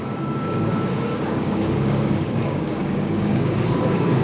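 Double-decker bus's diesel engine running as the bus drives along: a steady low drone heard from the rear of the lower deck, close to the engine.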